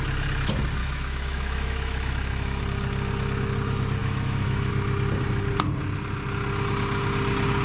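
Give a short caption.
Hyundai HX160L excavator's diesel engine idling steadily.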